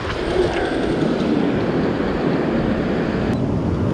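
Ocean surf washing up the beach, with wind rumbling on the microphone; the higher hiss drops away about three and a half seconds in.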